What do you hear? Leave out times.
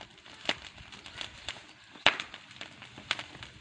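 Dry straw fire crackling as it roasts bunches of green chickpea plants.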